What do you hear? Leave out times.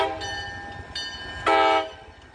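Freight train at a grade crossing.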